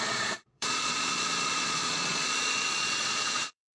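Electric food processor's motor running at high speed, chopping carrots. It runs in two stretches, a short stop just under a second in, then about three more seconds before cutting off suddenly.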